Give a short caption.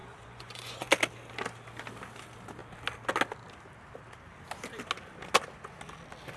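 Skateboards on smooth concrete during flat-ground flip tricks: sharp clacks of tails popping and decks and wheels slapping down, a few at a time, with wheels rolling in between.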